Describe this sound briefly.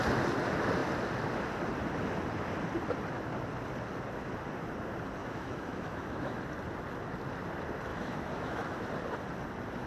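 Rough sea surf washing and breaking against the rocks of a breakwater in a steady rush.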